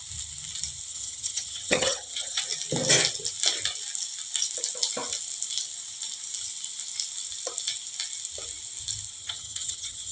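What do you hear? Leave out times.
Sliced bitter gourd sizzling as it fries in hot oil in a pan.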